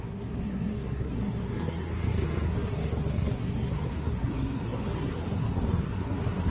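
Passing road traffic: car, van and motorcycle engines and tyres making a steady low rumble that grows a little louder near the end.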